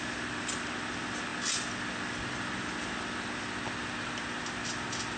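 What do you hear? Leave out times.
Scattered light clicks and scuffs as a rubber steering-column floor seal is stretched by hand around the column's shift and linkage levers, over a steady low machine hum with two held tones.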